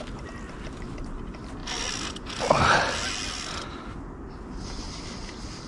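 Fishing reel being cranked and ticking while a large carp is played on the line, with a louder swell of sound about two and a half seconds in.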